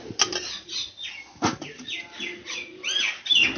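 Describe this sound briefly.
Metal spatulas scraping and clinking against a steel karahi and a steel plate as cooked vegetables are served out, with sharp clatters.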